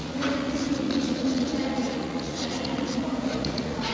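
Chalk writing on a blackboard: a run of short scratchy strokes as figures are written one after another.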